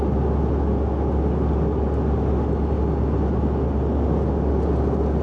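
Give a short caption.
Steady cabin noise of a CRJ700 regional jet in flight: the drone of its engines and the rush of airflow, heaviest in the low end.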